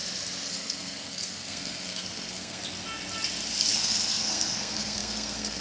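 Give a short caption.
Spiced vegetable mixture deep-frying in hot oil in a kadai: a steady sizzle and bubbling that swells a few times.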